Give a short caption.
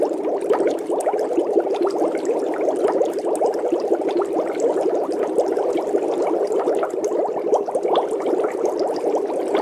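Air bubbles streaming up through fish-tank water: a steady, dense bubbling made of many small rapid pops, without let-up.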